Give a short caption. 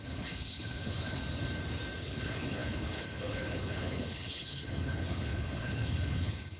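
Double-stack intermodal freight train rolling past on steel wheels: a steady low rumble with high-pitched wheel squeals coming and going throughout.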